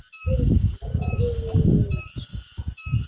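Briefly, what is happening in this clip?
Ringneck (Barbary) doves cooing.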